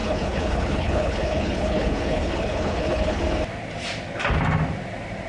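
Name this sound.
dishwasher door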